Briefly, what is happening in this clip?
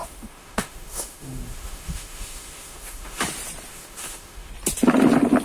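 Walnuts being gathered by hand from grass and fallen leaves: scattered rustles and light knocks.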